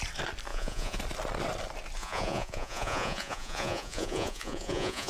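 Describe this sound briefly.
Ice being bitten and chewed: a dense, continuous run of crisp crunches and crackles as big chunks of a matcha-dusted ice block break between the teeth.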